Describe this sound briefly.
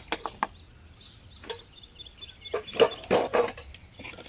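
A songbird singing in long runs of rapid high trills, with a few loud clatters and scrapes of metal pans and dishes being washed and handled.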